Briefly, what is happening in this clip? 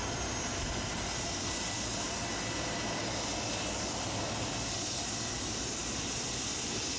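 Gulfstream business jet's twin rear-mounted jet engines running at taxi, a steady rumble under a high whine.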